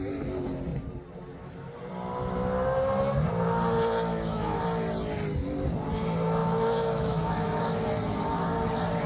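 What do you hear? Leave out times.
V8 Supercars racing past one after another, their V8 engines loud, the pitch rising and falling as each car comes through.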